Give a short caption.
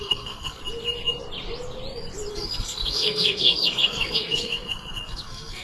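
Songbirds singing: phrase after phrase of rapid trills and chirps, some ending in a held whistled note, with short pauses between them.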